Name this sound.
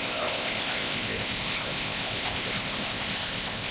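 hailstorm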